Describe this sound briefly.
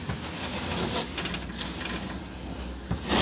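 Birds calling outside in short repeated calls.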